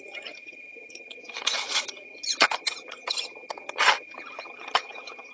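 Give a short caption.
Metal tools and a plastic tool case being handled: scattered clicks, knocks and rattles.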